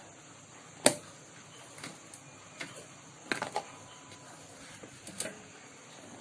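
Scattered light clicks and knocks of handling, about eight short ones, the loudest about a second in.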